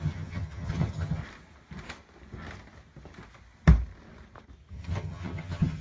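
Scuffling and rustling of people moving about on a wooden floor, with one sharp, loud thump about three and a half seconds in and a few softer knocks near the end.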